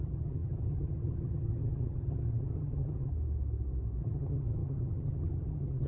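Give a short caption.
Engine and road noise of a moving car heard from inside the cabin: a steady low rumble.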